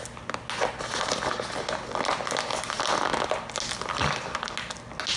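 A sealed snack bag crinkling and crackling in irregular bursts as it is gripped at the top and pulled hard from both sides, the seal not yet giving way.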